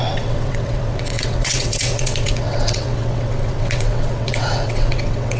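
Cooked lobster tail shell being cracked and pulled apart by hand: a series of sharp cracks and snaps, the loudest pair about one and a half seconds in.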